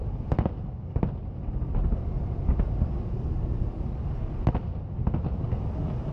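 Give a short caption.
Aerial fireworks shells bursting over the sea, each a sharp boom with a rolling echo.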